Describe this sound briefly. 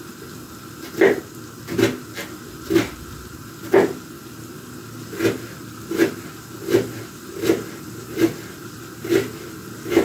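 Kitchen knife chopping an onion on a wooden cutting board.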